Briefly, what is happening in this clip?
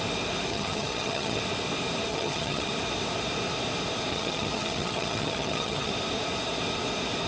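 F-35 Lightning II jet engines running on the ground: a loud, steady rush of jet noise with high whining tones.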